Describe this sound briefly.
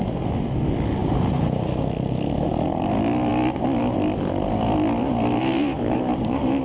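Motocross bike engine, heard from on the bike, revving hard and dropping back again and again, its pitch rising and falling through corners and over jumps.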